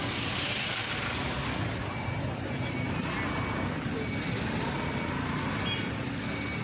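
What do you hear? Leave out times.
Street traffic noise with people talking in the background, and a faint high beep repeating evenly through most of it.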